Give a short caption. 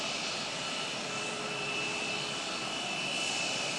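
Embraer KC-390's two IAE V2500 turbofan engines running steadily.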